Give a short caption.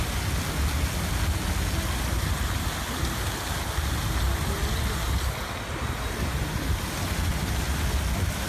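Many fountain jets spraying and splashing back into the pool: a steady rushing hiss of falling water.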